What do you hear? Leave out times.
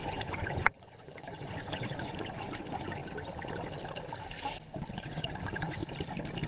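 Scuba diver breathing through a regulator underwater.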